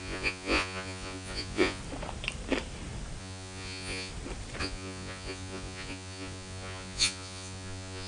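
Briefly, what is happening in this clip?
Close-miked chewing of a bossam meal of boiled pork, kimchi and vegetables.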